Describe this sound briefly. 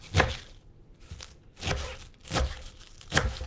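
Cabbage being chopped with a kitchen knife on a wooden cutting board.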